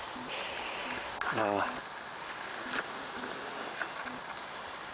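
Steady high-pitched chorus of insects chirring without a break. About one and a half seconds in, a sharp click is followed by a brief voice-like sound.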